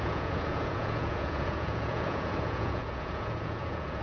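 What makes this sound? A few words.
diesel engine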